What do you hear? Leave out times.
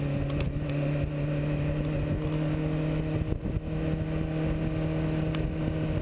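Sport motorcycle engine running at low revs as the bike rolls slowly, its pitch steady.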